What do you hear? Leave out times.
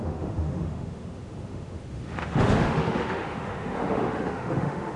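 Thunder.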